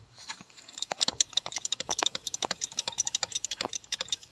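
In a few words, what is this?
hand tool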